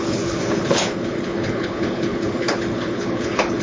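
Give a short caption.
Pin-honing machine running with a steady hum while a piston's wrist-pin bore is worked back and forth over the spinning honing mandrel, honing the bore out so the wrist pin will fit. A few sharp metallic clinks sound along the way, two of them louder.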